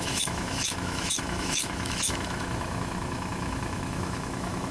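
An engine running steadily with a low hum. Five sharp clicks come about two a second in the first half.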